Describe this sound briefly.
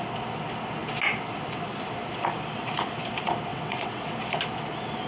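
Trading cards being handled and shuffled in the hand: a string of about six short sharp clicks.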